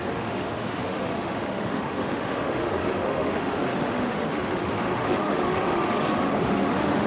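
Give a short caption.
Freight train tank cars rolling past close by.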